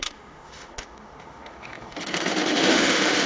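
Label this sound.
sewing machine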